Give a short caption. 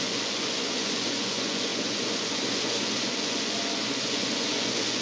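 Steady sizzling of oyster blade steak cooking on a hot griddle, over a steady low hum, with one brief click late on.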